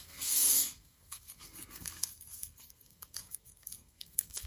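A 1990 Fleer baseball card wax pack being torn open by hand. There is one brief tearing rasp of the wrapper about half a second in, then faint rustling and small crackles that grow quicker near the end.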